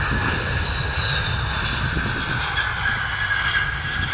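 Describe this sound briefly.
Airbus A321-231 airliner landing, its IAE V2500 turbofans running with a steady jet noise that grows louder as it comes past.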